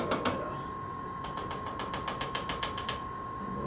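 A paintbrush rattled against the sides of a rinse-water cup, making rapid clicks: a short run of four at the start, then about a dozen quick clicks over a second and a half.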